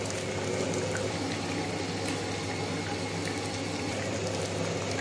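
Fish steaks shallow-frying in hot oil in a pan: a steady sizzle, with a low hum underneath.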